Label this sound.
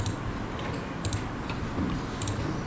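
computer mouse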